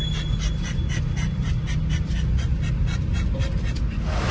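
A dog panting fast and steadily, about four breaths a second, inside a moving Land Rover Discovery 3, over the low rumble of the vehicle. Near the end the panting stops and the vehicle noise grows louder.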